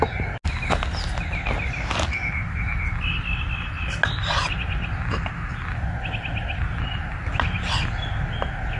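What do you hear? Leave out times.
Small birds chirping in repeated trilled phrases.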